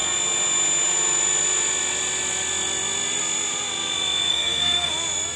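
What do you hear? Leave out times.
Micro RC helicopter, a Microheli S300C with a three-blade main rotor and a 2627 brushless motor of 4200 kV, flying.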